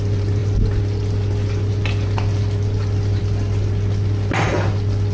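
Kitchen sounds at a stove: a single sharp clatter of cookware about four and a half seconds in, and a soft thump just under a second in, over a steady low hum. A thick white sauce is simmering in a nonstick frying pan on a gas burner.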